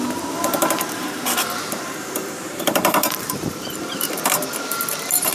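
Metal clinks and rattles of a truck's drum-brake shoes and their hardware being worked loose and lifted off by hand: scattered clicks, with a quick run of clicks about three seconds in.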